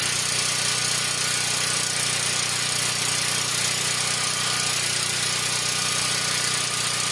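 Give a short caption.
Generator set's engine running steadily at a constant speed, with no change in pitch.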